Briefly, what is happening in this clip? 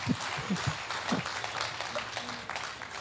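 Audience clapping with scattered laughter, dying away.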